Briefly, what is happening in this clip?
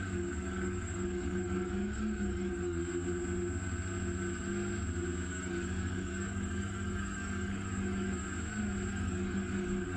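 Heavy-lift quadcopter's electric motors and propellers droning steadily, heard from the craft's own onboard camera, with a low rumble underneath and a thin high whine. The pitch wavers a little now and then as the motors adjust.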